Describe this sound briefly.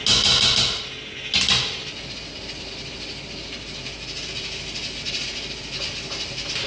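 Water poured from a glass measuring cup into an Instant Pot's steel inner pot. A few sharp knocks and clunks of kitchenware come between the pours.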